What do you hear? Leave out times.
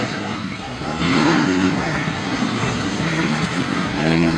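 Several motocross dirt bikes racing, their engines revving up and down again and again as the riders accelerate, shift and brake through the turns.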